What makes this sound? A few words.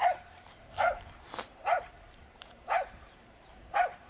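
animal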